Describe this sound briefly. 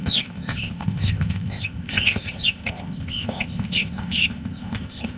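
Young chickens peeping.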